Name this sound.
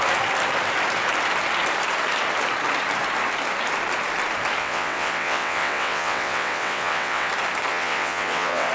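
applause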